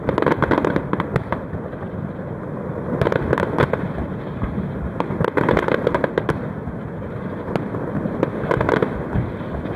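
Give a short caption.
Fireworks display: aerial shells bursting one after another, many bangs and crackles in quick succession with no let-up.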